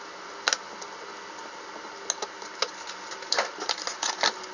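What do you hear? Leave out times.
Kitchen handling sounds: a spoon and utensils clinking and tapping against glass and ceramic bowls in scattered single knocks.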